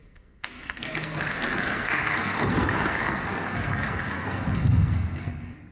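Applause from a hall full of people, starting suddenly about half a second in, running for about five seconds and then dying away.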